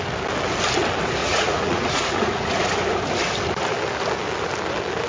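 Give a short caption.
Steady rush of rain and water on a flooded street as cars drive slowly through the deep floodwater.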